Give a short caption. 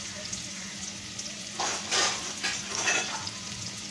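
Chopped onion sizzling in hot oil in a pressure cooker, a steady hiss that eases off a little as the onion starts to fry.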